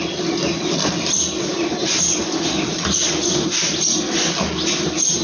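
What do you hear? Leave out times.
Milk squirting from a cow's teats into a metal pail of frothy milk during hand milking.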